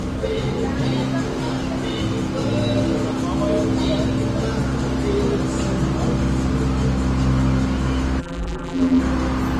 berlin: maybachufer - the city, the country & me: party boat
party boat on landwehrkanal passing by
the city, the country & me: august 20, 2010
Berlin, Deutschland, 20 August